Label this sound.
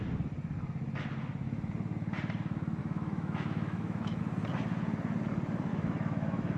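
locomotive engine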